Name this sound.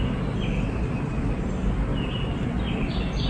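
songbird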